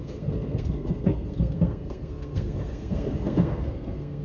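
Cabin noise inside a JR 651 series electric train as it runs out of the station: a steady low rumble with irregular wheel clacks over the rail joints.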